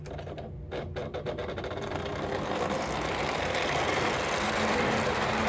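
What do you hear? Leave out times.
O gauge model train running on three-rail track close by.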